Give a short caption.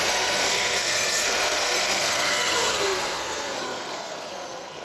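Scheppach miter saw cutting a length of painted trim. The sound starts abruptly.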